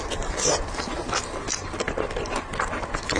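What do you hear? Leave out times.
Close-miked chewing and biting of spicy braised lamb shank meat: steady wet mouth clicks and smacks.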